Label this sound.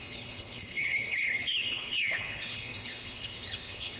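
bird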